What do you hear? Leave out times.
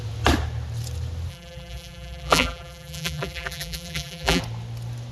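Six-pound Council Tool FE-6 axe chopping into a standing block of wood.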